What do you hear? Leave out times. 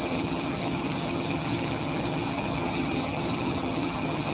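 A steady chorus of night insects chirring on without a break, high-pitched and shimmering, over a steady low hum.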